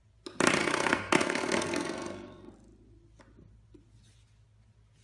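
Spring door stopper flicked by a puppy, twanging with a buzzing ring: struck sharply about half a second in and again half a second later, then dying away over a second or so, with a few small taps afterwards.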